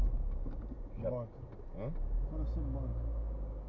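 Low, steady engine and road rumble heard from inside a car cabin as the car drives slowly along a street.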